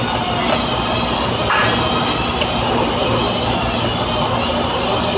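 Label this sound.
hand tools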